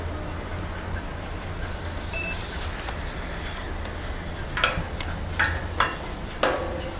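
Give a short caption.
Victorian Railways K-class steam locomotive approaching slowly: a steady low rumble.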